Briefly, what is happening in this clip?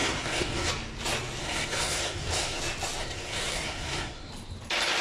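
Clear plastic bag crinkling as it is opened and handled.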